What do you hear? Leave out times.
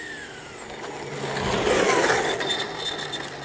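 Electric ducted fan of a homemade foamboard RC jet whining as it taxis, its pitch rising and falling with the throttle.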